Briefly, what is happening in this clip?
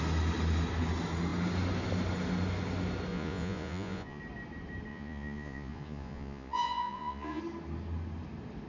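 Northern Class 158 diesel multiple unit running along the platform.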